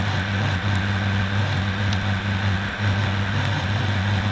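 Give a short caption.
ATR 72-600 turboprop in flight, heard inside the cockpit.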